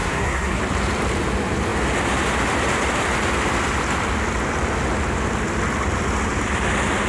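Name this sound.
ocean waves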